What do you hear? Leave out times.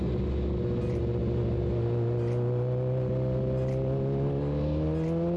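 Kawasaki ZX-14R's inline-four engine under way.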